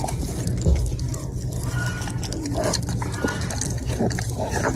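Jaguars eating from a hand: wet chewing, licking and lip-smacking with scattered clicks, over a steady low hum, with one louder knock about a second in.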